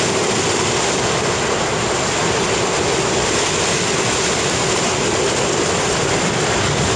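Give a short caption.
Sea surf washing and breaking against a rocky reef, with wind buffeting the microphone; the noise swells louder a few times as waves come in.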